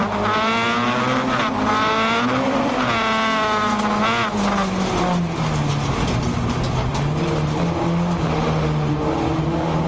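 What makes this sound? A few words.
race car engine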